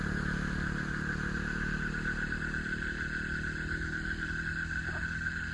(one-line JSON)
{"title": "桃米里埔里鎮, Taiwan - Frogs chirping", "date": "2016-04-18 19:04:00", "description": "Frogs chirping, Garbage trucks, Traffic Sound", "latitude": "23.94", "longitude": "120.93", "altitude": "471", "timezone": "Asia/Taipei"}